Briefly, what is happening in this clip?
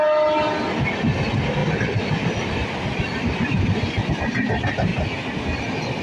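Passenger coaches of an Indian express train running past close by at speed: a steady rolling rumble and rattle, with the wheels clacking irregularly over the rail joints.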